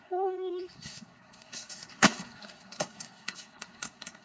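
Plastic Coca-Cola bottle, pressurised by Mentos foaming under its cap, shooting off and hitting the asphalt with a sharp crack about two seconds in, then bouncing and skittering across the road in a run of lighter knocks.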